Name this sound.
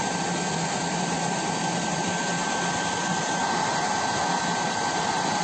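hair dryer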